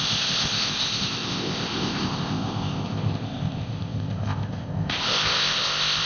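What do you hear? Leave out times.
Handheld power tool running against the motorcycle frame, its whine dipping in pitch as it bites.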